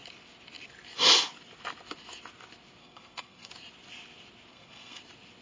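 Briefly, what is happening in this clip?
Tarot cards and their packaging being handled: small taps and clicks.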